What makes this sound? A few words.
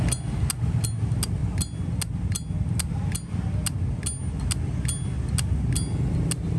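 lighter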